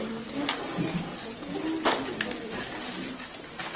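Low, indistinct chatter and vocal noises from an audience of children in a hall, with a few scattered knocks and rustles.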